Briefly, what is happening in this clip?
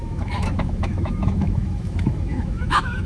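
Handheld phone microphone outdoors while walking: a steady low rumble, typical of wind on the mic, with scattered irregular clicks and scuffs of handling or footsteps.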